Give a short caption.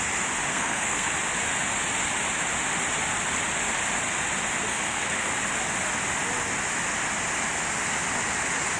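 Muddy river water rushing steadily over a low concrete weir, a loud, even roar of falling water with no let-up.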